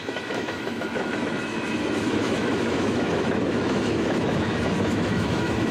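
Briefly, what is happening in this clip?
Covered coil cars of a heavy 100-car freight train rolling past close by: a steady loud noise of steel wheels running on the rails.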